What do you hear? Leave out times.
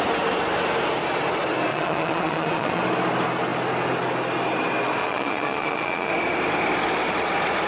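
Classic diesel semi-truck tractors rolling slowly past one after another, their engines running at low speed with a steady low drone and a thin high whine that sinks slightly in pitch.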